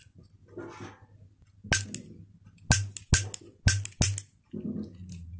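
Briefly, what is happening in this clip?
Five sharp clicks from a small hand-held wired device being worked.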